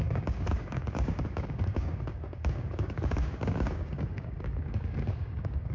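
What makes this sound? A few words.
fireworks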